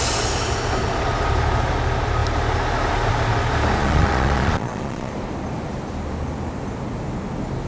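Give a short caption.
Yard shunting vehicle running steadily as it moves railway cars.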